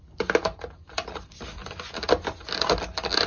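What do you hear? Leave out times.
Crinkling and rustling of packaging, with small clicks and knocks, as skincare jars and tubes are handled in a cardboard gift box.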